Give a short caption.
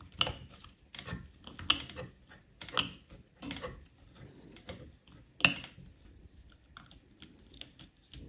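Small metal clicks and rattles from the mainspring drum and draw band of a Smith Corona Silent typewriter being handled by hand. They are irregular.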